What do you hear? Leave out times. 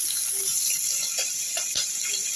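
Diced bacon frying in its own fat in a steel pan: a steady sizzle with a few small pops.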